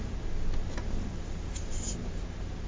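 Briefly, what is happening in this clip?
Scattered sharp clicks and taps.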